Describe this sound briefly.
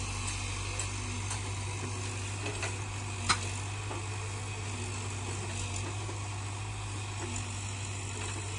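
Diesel engine of a JCB tracked excavator running at a steady speed while it digs and loads soil, a constant low drone.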